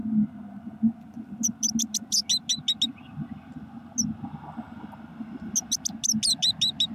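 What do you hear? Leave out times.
Blue tit nestlings begging for food.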